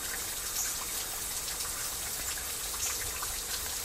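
Water trickling and dripping off a rock ledge: a faint steady patter with scattered small drips.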